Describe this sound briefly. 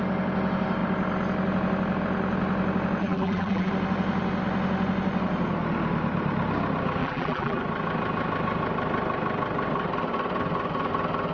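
Massey Ferguson 275's four-cylinder diesel engine running steadily after a cold start.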